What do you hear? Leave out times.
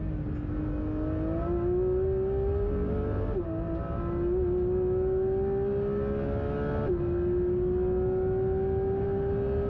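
Porsche 992 GT3 RS's naturally aspirated flat-six, heard from inside the cabin, pulling hard on track.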